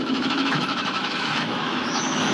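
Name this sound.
car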